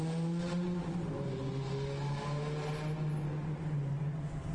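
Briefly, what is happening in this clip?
Sports car engines accelerating hard, the engine pitch climbing, falling back and climbing again several times as the cars rev and shift up through the gears, echoing off the tunnel walls.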